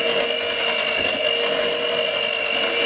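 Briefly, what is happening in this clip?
A few light clicks and knocks.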